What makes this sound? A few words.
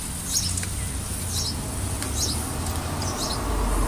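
vehicle engine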